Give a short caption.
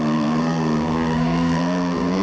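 Kawasaki KX250F four-stroke single-cylinder dirt bike engine revving up and down hard as it is ridden round a motocross track, heard from the rider's helmet.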